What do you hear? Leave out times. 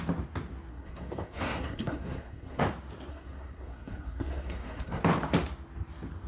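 Indesit IDC8T3 condenser tumble dryer running: a steady low motor hum with four irregular thuds from the turning drum.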